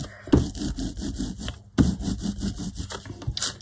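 A brayer rolled back and forth over a paper journal page, spreading gesso: a fast, even run of small sticky crackles as the roller turns. There is a sharp knock each time it comes down on the page, about half a second and two seconds in.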